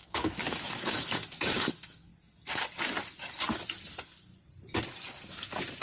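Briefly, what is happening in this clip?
A dodos, a chisel-bladed pruning pole, chopping into the hard frond bases of an unpruned oil palm: irregular sharp strikes, sometimes several in quick succession.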